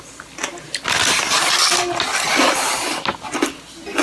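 A plastic snack bag of croutons crinkling and rustling as it is picked up and handled. It starts about a second in and lasts about two seconds.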